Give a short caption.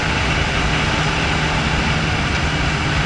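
Motorcycle engine running steadily under way, with wind and road noise.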